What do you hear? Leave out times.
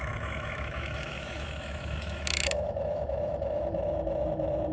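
Electric motors and gearing of a Huina 1550 RC excavator whining steadily as the arm and bucket move, with a few short scraping noises.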